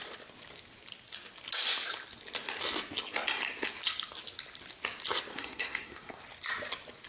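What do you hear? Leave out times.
A person biting and chewing roasted chicken held in the hand, close to the microphone: irregular short, sharp mouth sounds.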